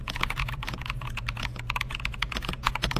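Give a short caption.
Fast, continuous typing on an Akko 5075S gasket-mount keyboard with unlubed stock Strawberry Milk linear switches and PBT Cherry-profile keycaps, with a few brief pauses. The board's stock sound has a slight hollowness, which the typist puts down to the gasket-mounted case.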